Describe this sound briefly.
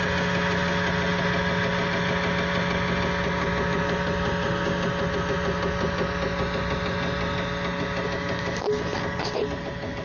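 UP Box 3D printer running a print: a steady motor whine with a tapping from the extruder, which is still gripping and now and then slipping on the filament.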